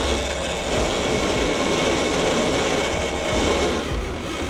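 Boat under way with its outboard engine running, a steady roar of engine, wind and water noise.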